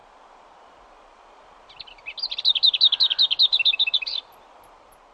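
Lesser whitethroat singing: one fast rattle of short repeated notes on much the same pitch, lasting about two and a half seconds and starting a little over one and a half seconds in, over steady background noise.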